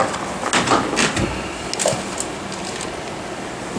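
Scattered light clicks and taps of small hand tools being handled on a repair bench, with a sharper tap near the end.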